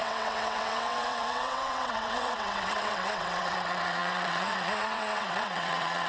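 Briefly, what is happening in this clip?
Small nitro engine of an XTM Rail RC buggy running, heard close up from an onboard camera; its pitch rises and falls with the throttle.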